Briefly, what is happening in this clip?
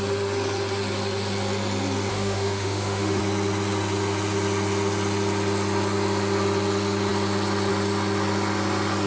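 Desktop CNC router (Sienci Mill One) with a 500 W ER11 spindle, milling a relief into plywood on its final pass.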